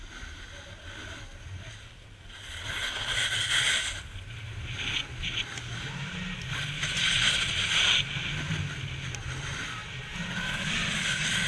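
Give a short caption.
Snowboard sliding and carving down packed snow, its edge scraping and hissing, with wind rushing over the action camera's microphone.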